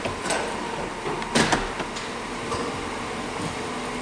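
Column gear shifter of a 2011 GMC Sierra being moved out of park and back, a clunk about one and a half seconds in and a few lighter clicks, over a low steady hum. The shift interlock now releases with the brake applied.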